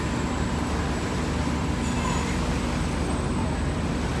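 Star Ferry engine running with a steady low rumble under an even hiss of wind and water.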